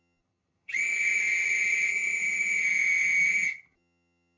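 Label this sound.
whistle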